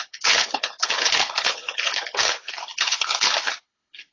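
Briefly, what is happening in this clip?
Small dog chewing a hard dog biscuit: irregular bursts of crunching and crackling.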